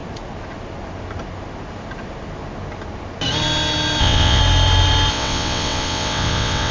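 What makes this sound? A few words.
cordless drill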